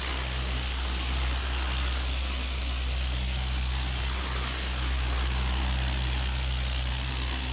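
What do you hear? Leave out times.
Pressure washer running steadily: an even engine drone under the hiss of the high-pressure water jet spraying onto brick pavers.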